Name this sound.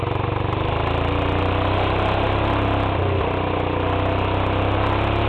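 lawn tractor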